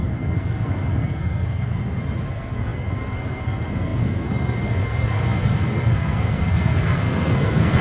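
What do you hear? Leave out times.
Jet engines of a Boeing 767-300 freighter on final approach: a steady high whine over a low rumble.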